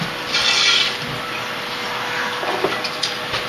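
A fork whisking eggs in a bowl: a scraping rub, strongest about half a second in, with a few light taps.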